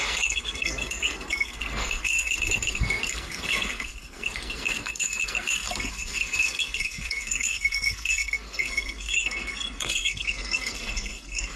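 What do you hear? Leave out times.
Small bells on the collars of hunting hounds jingling continuously as the dogs search for a hare's scent, with scattered small knocks and rustles of movement over stony ground.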